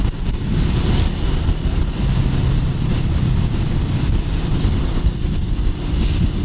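Heavy wind buffeting on the microphone over the engine of a 1996 Yamaha SRV250 Renaissa, a 249 cc air-cooled V-twin, which is running steadily as the motorcycle is ridden at speed.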